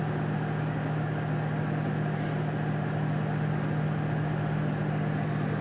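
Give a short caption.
Samsung microwave oven running: a steady low hum from the magnetron and fan as it heats.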